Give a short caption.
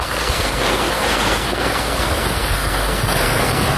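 UAZ Patriot off-roader approaching through snow and passing close by.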